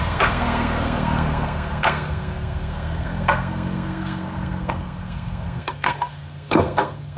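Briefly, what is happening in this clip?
Hatchet chopping and splitting white oak smoke wood into small pieces.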